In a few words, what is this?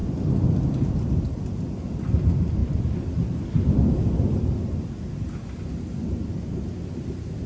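thunder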